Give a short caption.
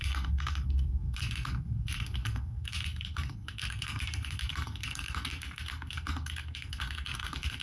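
Typing on a QK80 custom mechanical keyboard with a hard-mounted aluminium plate, no foam, lubed Blue Bonnet switches and GMK Space Cadet keycaps: a fast, steady clatter of keystrokes broken by a few brief pauses.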